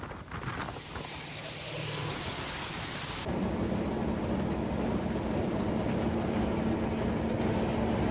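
Grinder-mixer running while grinding shelled corn: a loud, continuous rushing and rumbling. About three seconds in, a steady low machine hum joins it and holds.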